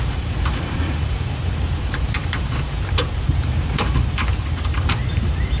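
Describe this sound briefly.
Scattered light clicks and ticks of a wooden toothpick dipping in a small glass dish of acetone and touching the plastic case, over a steady low background hum.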